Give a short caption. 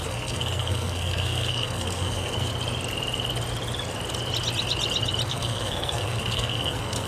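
Steady rain falling.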